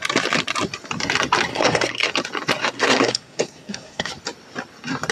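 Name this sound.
plastic bag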